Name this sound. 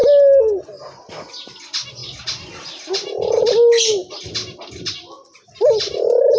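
dove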